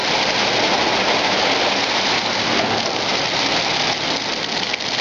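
Gravity-fed pinot noir must, destemmed grape berries and juice, pouring from a stainless-steel chute into a stainless-steel fermentation tank, with a steady, even pattering and splashing noise.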